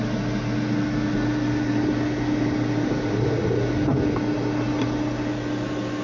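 Manual metal lathe running with a steady motor and gear hum, with one short sharp clank about four seconds in.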